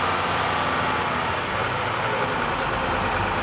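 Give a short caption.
Massey Ferguson 1505's Caterpillar 3208 V8 diesel running steadily under load as the tractor drags a weight-transfer pulling sled, the engine note holding level.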